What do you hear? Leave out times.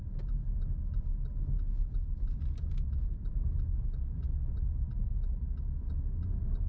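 A car in motion, heard from inside the cabin: a steady low road and engine rumble.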